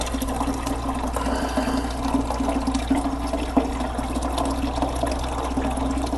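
Water running through the hoses and tank of a compost-powered water heater, circulated by its pump, over a steady low hum.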